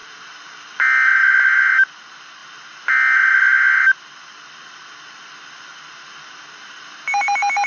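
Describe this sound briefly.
Emergency Alert System tornado warning.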